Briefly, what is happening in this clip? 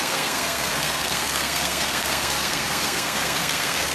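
Heavy rain pouring onto pavement and a road, a steady hiss.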